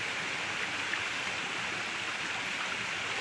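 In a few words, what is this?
stream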